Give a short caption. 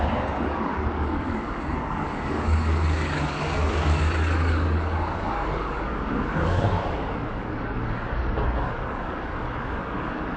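City street ambience with road traffic, several vehicles passing, their sound swelling and fading a few times over a steady low rumble.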